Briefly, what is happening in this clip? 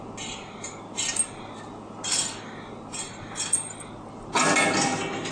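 Stainless steel grinding plate assembly of an instant wet grinder handled by hand.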